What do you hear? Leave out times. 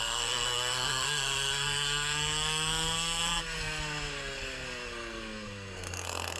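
Racing kart engine heard from the driver's seat, its pitch climbing steadily along the straights and dropping sharply each time the throttle is lifted for a corner, several times over.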